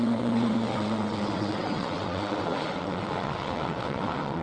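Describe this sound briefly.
Airbus A400M Atlas's four Europrop TP400 turboprop engines running as the transport climbs steeply away after takeoff.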